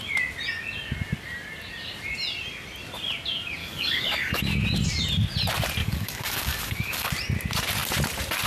Limeira, Portugal - Walking along "Canada das Chicharras"